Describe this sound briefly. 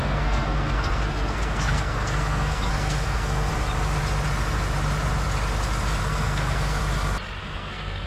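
Tractor engine running steadily under load, loud and droning, heard from inside the cab.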